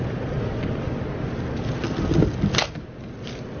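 Handling and rolling noise: a thin plastic food-safety bag pulled off a roll and rustled around a pack of chicken, with sharp crackles about two to three seconds in, and a shopping cart rolling.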